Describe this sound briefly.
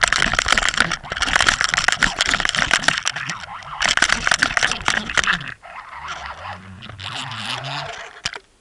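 A pike striking a swimbait, heard through an underwater camera housing. A few sharp knocks come first.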